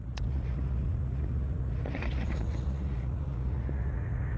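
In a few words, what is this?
engine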